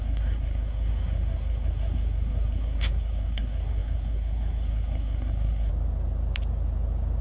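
Steady low rumble inside a stationary car's cabin, with a few light clicks, the sharpest about six and a half seconds in.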